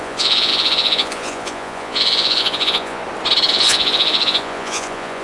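A frog calling: three bouts of rapid, pulsing croaks, each about a second long, over a steady background hiss.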